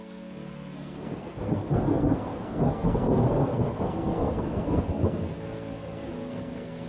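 Thunder rumbling over steady rain, swelling to its loudest between about one and a half and five seconds in, then dying back to the rain.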